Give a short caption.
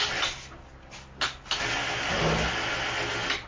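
Orange ratchet tie-down strap being tightened around a battery pack: loud metallic clicks and clunks from the ratchet.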